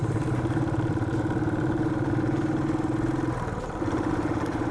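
Motorcycle engine running at a steady pace, easing off briefly about two-thirds of the way through and then picking up again.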